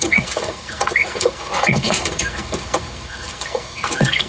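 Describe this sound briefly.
Quail moving about: irregular rustling, scratching and light knocks, with scattered short, high calls.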